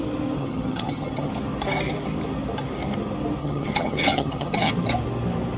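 Metal canning lid and screw band clinking and scraping against a glass half-pint jelly jar as the lid is set on and the band screwed down. There are scattered sharp clinks, with the busiest cluster about three and a half to five seconds in.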